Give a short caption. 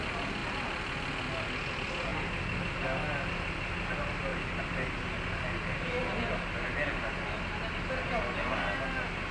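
Bus engine idling amid indistinct background voices.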